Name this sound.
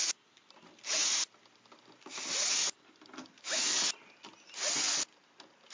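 cordless drill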